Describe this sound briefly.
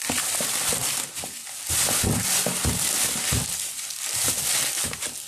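Plastic bubble wrap crinkling and rustling as it is handled and pulled apart by hand, with many small crackles.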